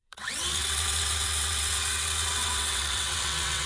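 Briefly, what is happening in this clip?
DeWalt 20V cordless circular saw cutting through old reclaimed boards in two cuts.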